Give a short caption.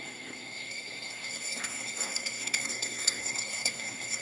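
Newborn puppies suckling at their mother.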